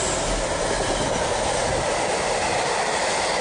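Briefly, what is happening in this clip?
Freight train of intermodal container flat wagons rolling past close by: a steady rumble and rattle of wagon wheels on the rails.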